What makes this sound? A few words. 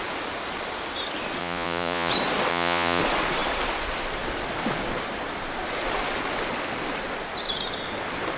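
ocean waves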